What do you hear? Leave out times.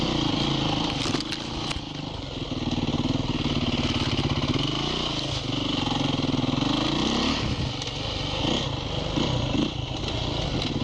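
Off-road motorcycle engine running under load, revs rising and falling continually as it rides a rough trail.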